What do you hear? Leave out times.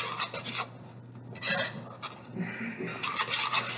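A metal utensil stirring and scraping a thick oatmeal, chocolate and peanut butter mixture around a pan, in repeated bursts of scraping with short pauses between them.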